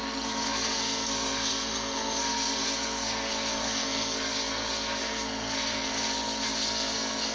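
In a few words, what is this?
air compressor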